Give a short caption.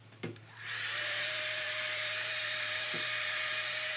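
A few faint knocks.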